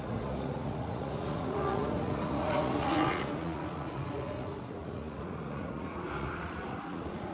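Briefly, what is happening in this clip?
Car engines running, a loud, steady engine noise throughout.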